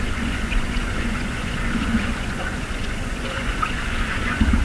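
Water rushing and splashing along the hull of a Hanse 355 sailing yacht under sail, over a steady low rumble of wind on the microphone.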